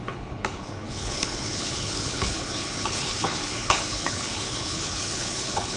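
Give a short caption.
Crispy fried rice crackers (cơm cháy) handled in a bowl: small clicks and crackles over a steady hiss.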